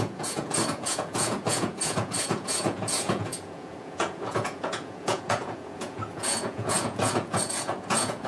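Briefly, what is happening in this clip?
Ratchet socket wrench clicking rapidly as it undoes the bolts around the rim of a washing machine's plastic outer tub.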